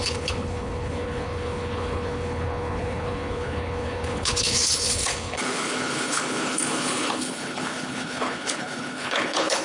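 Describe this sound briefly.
Metal lathe work on a steel hydraulic cylinder rod: a few sharp knocks and clicks while the rod is trued in the four-jaw chuck.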